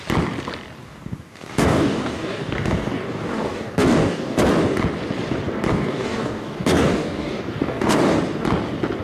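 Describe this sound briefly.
Heron Cake 456 consumer firework batteries (cakes) firing: a rapid string of launch thumps and shell bursts over constant crackle.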